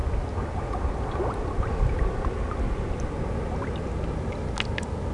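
Shallow lake water sloshing and trickling as a carp is lowered back into it by hand for release, over a steady low rumble, with a sharp click about four and a half seconds in.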